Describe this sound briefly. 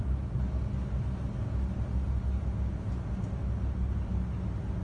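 Volvo city bus running under way, heard from inside the cabin: a steady low engine and drivetrain hum over road noise.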